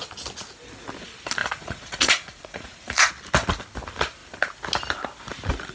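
Plastic Blu-ray case and its paper insert being handled and snapped shut: a run of irregular clicks and crinkles, with the two sharpest clicks about two and three seconds in.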